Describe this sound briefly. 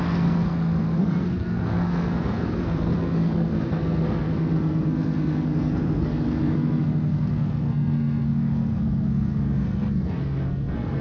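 Heavy wind rush on the microphone over a sport motorcycle's engine running at road speed.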